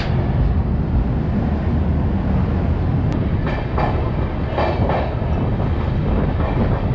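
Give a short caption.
Gatimaan Express train running on the track: a steady low rumble of wheels on rail.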